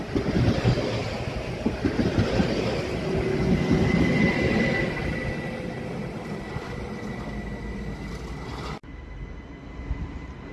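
ÖBB electric multiple-unit trains passing close on the track: wheels rumbling and clattering over the rails, with a steady high whine. After a cut about nine seconds in, a train approaching in the distance, much quieter.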